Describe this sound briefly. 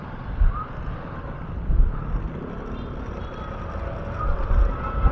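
Motorcycle riding, with wind buffeting the microphone in irregular low rumbles.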